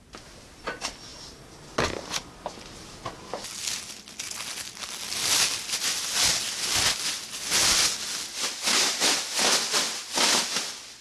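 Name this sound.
bangs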